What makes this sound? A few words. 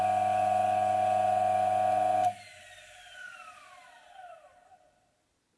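coffee grinder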